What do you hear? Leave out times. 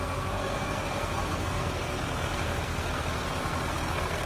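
New Holland 480 tractor's diesel engine running steadily under load, driving a wheat thresher through its PTO shaft, with the thresher's drum adding a steady mechanical din and a faint wavering whine.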